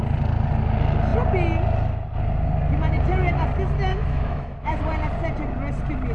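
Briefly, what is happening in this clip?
Steady low engine drone from a low-flying military helicopter and ground vehicles, with people talking over it throughout.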